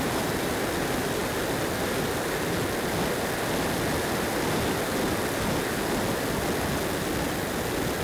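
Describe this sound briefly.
Rush of wind and the whine of a small electric RC plane's 3800 kv motor spinning a 5x5 propeller, picked up by the onboard camera's tiny microphone, loud and steady.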